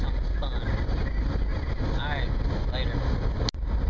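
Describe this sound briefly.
Steady road and engine noise inside a moving car's cabin at highway speed, a continuous deep rumble.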